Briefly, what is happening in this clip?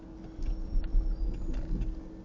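A vehicle's engine running with a steady hum as it crawls over a rocky trail, with scattered knocks and clunks from tyres and underbody on rock.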